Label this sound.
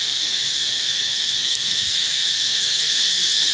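insects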